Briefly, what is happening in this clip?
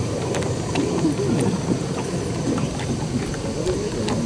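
Water sloshing and lapping, a steady low wash with scattered small clicks.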